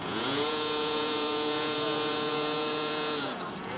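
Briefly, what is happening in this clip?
Engine of an RC pylon racer model plane.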